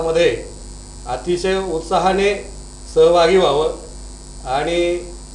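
A man talking in short phrases over a steady electrical hum.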